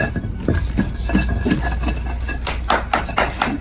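A hand stone grinding roasted shea nuts on a flat grinding stone, rubbing and scraping, with a quick run of sharp stone-on-stone knocks near the end.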